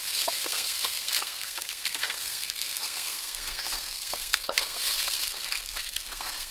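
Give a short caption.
Eggs being cracked and broken open over a stainless steel bowl of flour: scattered sharp cracks and taps of eggshell.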